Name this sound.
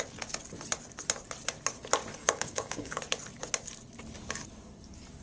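mixing bowl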